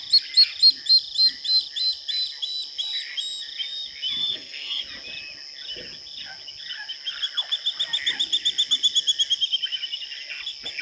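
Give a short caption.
Wild birds calling over a steady high-pitched insect drone.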